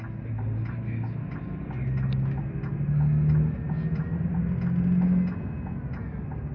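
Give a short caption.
Scania coach's diesel engine running under way, heard from the driver's cab.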